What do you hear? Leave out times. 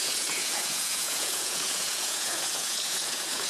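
Bundles of leafy branches and brushwood dragged over the forest floor and through ferns: a steady rustling and scraping with many small crackles of twigs.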